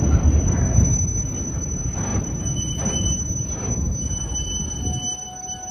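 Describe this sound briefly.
Freight train of steel gondola cars rolling past, a low rumble with the clicks of wheels over rail joints.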